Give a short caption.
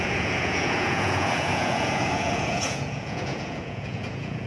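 Road traffic going past.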